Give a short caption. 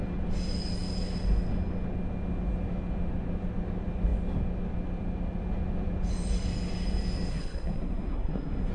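Akechi 100 diesel railcar with its Niigata DMF13HZ engine, heard from inside, running and slowing down with a steady low engine hum and wheel rumble.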